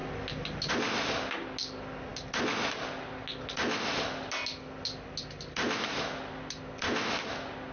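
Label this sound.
pistol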